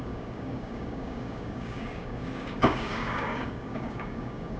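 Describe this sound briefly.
Chef's knife slicing a roasted onion on a wooden cutting board: two sharp knocks of the blade meeting the board.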